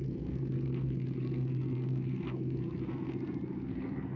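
Steady drone of the Hispano Buchon's Rolls-Royce Merlin 500 V12 engine in flight, holding an even pitch.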